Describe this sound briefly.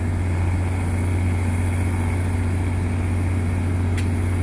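NJ Transit GP40PH-2 diesel locomotive running with a heavy low engine drone.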